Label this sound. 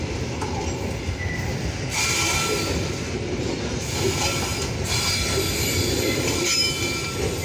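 freight train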